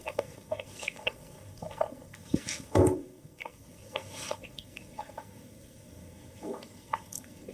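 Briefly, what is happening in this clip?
Close-up ASMR biting and chewing of a chicken and mushroom sandwich in a grilled sub roll: wet chewing with many small crunchy crackles.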